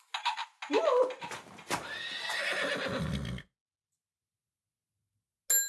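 A horse neighing, then near the end a single ding of a desk service bell that rings on briefly.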